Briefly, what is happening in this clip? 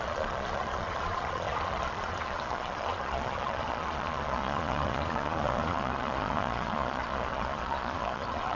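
Swimming-pool whirlpool bath bubbling and rushing steadily, its water churning without a break.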